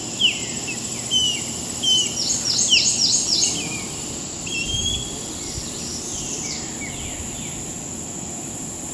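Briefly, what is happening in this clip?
Outdoor birdsong and insect ambience: a steady high insect drone under many short, high, falling chirps.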